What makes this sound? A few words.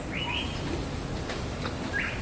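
animal bleat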